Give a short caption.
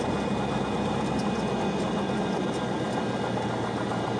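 Cessna 172's piston engine and propeller running at low taxi power, heard inside the cabin.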